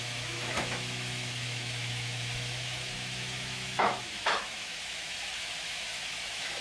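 Meatballs frying in a little oil in a stainless steel frying pan, a steady sizzle. A few knocks come near the start, with two louder ones just past halfway, and a low hum stops about the same time.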